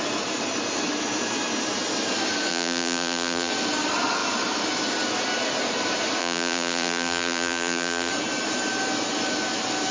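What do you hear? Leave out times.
Steady, even machinery noise of a truck factory floor.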